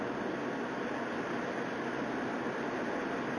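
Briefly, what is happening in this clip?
Torrential thunderstorm downpour driven by high wind: a steady, even roar of heavy rain.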